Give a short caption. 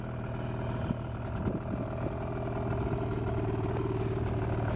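Snowmobile engine idling steadily.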